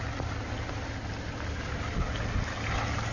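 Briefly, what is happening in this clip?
Off-road 4x4 vehicle's engine running with a steady low drone.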